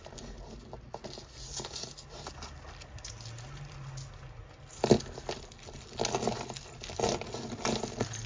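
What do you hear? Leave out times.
Costume jewellery being handled and sorted: small metal and glass pieces clicking and clinking together at irregular moments, with the crinkle of a plastic bag as pieces are picked out of it.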